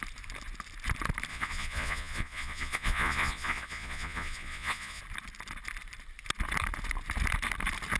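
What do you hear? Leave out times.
Mountain bike ridden fast down a dirt trail, heard from a camera mounted on the rider.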